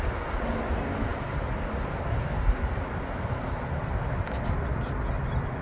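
Steady low rumble of a Norfolk Southern freight train running away into the distance as its last cars round a curve.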